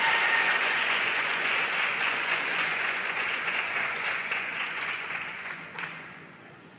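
Small crowd applauding, the clapping dying away about six seconds in.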